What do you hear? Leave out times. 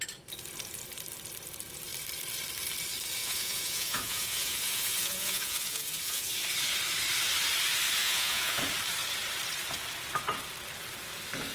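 Bánh xèo rice batter sizzling loudly in a hot frying pan.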